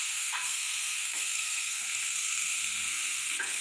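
Onion, tomato and green pepper topping sizzling in an oiled frying pan with a steady hiss, stirred with a spoon that scrapes the pan a few times.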